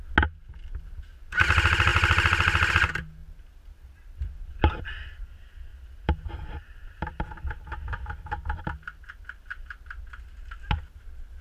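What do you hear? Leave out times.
Airsoft guns firing.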